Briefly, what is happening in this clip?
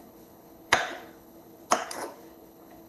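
Chef's knife chopping okra on a wooden cutting board.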